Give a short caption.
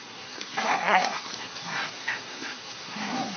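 Dogs play-wrestling, giving two loud vocal bursts.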